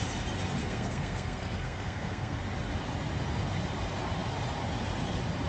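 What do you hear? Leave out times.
Long freight train of car-carrier wagons rolling slowly through a station: a steady rumble of steel wheels on the rails, with occasional sharp clicks.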